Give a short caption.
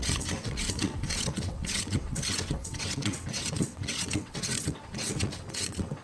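Ratchet wrench with an 8 mm hex bit clicking in quick runs as fine-thread bolts are run down and snugged into a brake caliper bracket.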